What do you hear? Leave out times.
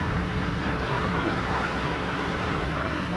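A motorboat's engine running at a steady drone, with a constant rush of wind and water noise over it.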